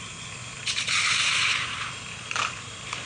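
Plastic shaker bottle handled while a powdered drink is mixed in it: a second-long burst of rattling, scraping noise about half a second in, then a shorter one a little later.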